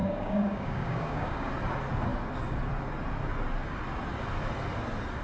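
Street traffic: a vehicle engine accelerating with rising pitch that fades out about half a second in, then steady traffic noise.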